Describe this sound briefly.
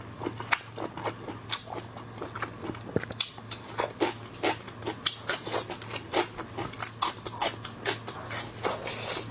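Close-miked chewing and crunching of raw soy-marinated seafood, with many short wet clicks and smacks.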